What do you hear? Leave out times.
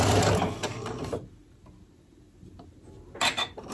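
Janome M7 sewing machine stitching a pieced quilt seam in stop-start runs: six bursts of steady stitching.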